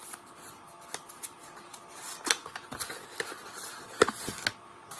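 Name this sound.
paper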